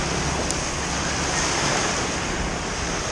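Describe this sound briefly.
Small waves breaking and washing up a pebble beach, in slow repeated surges, with wind buffeting the microphone.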